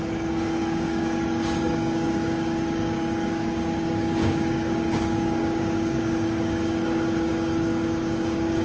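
Kunzmann BA 600 CNC machining centre running with a steady pitched hum over a mechanical noise. The hum comes on right at the start, and a few faint clicks sound partway through.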